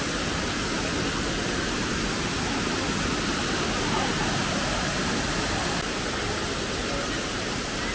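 Steady rushing roar of a waterfall's falling water.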